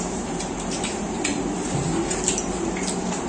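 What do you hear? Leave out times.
Paper food wrappers crinkling in short, scattered rustles as wrapped rolls are handled and eaten, with light knocks against plates, over a steady low hum.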